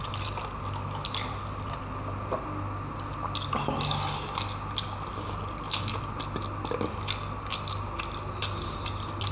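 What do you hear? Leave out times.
Close-miked chewing of braised pork hock (humba): wet chewing and lip smacks with many small mouth clicks, over a steady background hum.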